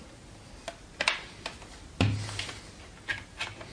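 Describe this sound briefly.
Scattered clicks and knocks from a plastic pry tool working around the seam of a TP-Link TD-W9970 router's plastic case.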